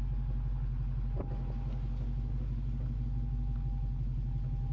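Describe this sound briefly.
LS1-swapped 1967 Chevelle's 5.7-litre V8 exhaust idling steadily, heard from behind the tailpipes.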